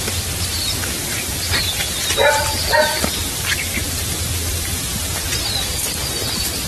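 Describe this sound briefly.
Goldendoodle puppies playing, mostly near silence.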